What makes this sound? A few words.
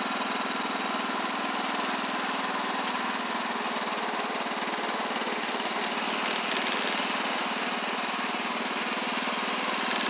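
tractor engine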